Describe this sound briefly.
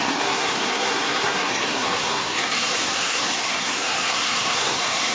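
Kobelco hydraulic excavator's engine running steadily as it digs and loads soil into a dump truck, with a few brief knocks.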